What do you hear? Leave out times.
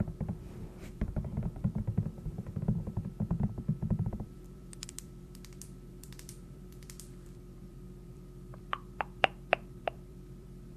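Close-miked ASMR tapping.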